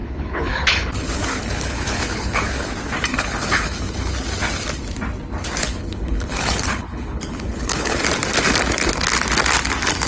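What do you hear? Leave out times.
Plastic zip-top bags crinkling as hazelnuts and chocolate pieces are poured out of them into a glass baking dish, the pieces landing with many small clicks.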